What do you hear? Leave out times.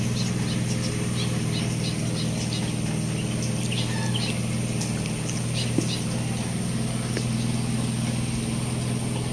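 Steady low machine hum, with faint scattered ticks over it.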